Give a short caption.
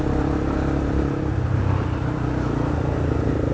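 Motorcycle engine running steadily while riding in city traffic.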